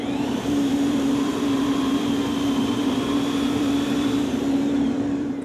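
A stationary woodworking milling machine runs steadily under dust extraction: a constant hum under an even rush of air. It fades away near the end.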